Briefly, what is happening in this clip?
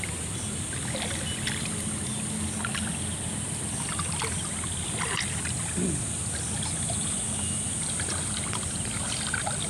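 Water sloshing and splashing as a man wades through waist-deep floodwater setting a gill net.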